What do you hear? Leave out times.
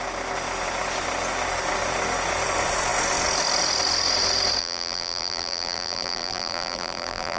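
Vertical milling machine's end mill cutting the cast iron of a Chevy 292 six-cylinder head.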